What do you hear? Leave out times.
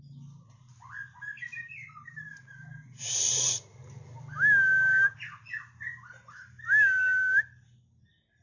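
Male white-rumped shama, freshly through its moult and singing again, giving short phrases of quick chirps and sliding notes.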